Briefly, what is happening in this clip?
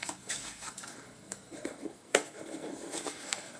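Thin plastic comic display sleeves and small plastic snap pegs being handled during assembly: scattered light taps, clicks and crinkles.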